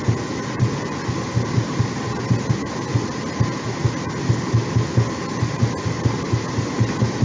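Fingertips dabbing and rubbing paint onto chipboard letters lying on a tabletop: dull, soft taps a few times a second, irregular and louder in the second half, over a faint steady hum.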